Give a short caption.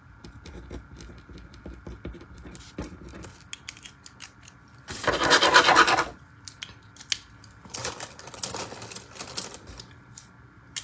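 Pen or marker scratching on paper in short writing strokes.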